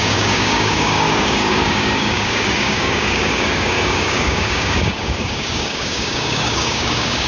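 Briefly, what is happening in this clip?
Road traffic: cars and motorcycles driving past at a junction, with a steady wash of engine and tyre noise and engine hum rising and falling as vehicles pass.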